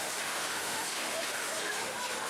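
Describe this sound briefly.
Cross-country skis and poles hissing and scraping on snow as a pack of skiers passes, over overlapping spectator voices cheering.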